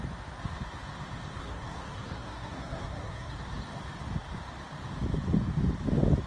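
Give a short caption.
Lorry-mounted crane's truck engine running steadily as it drives the crane during a lift.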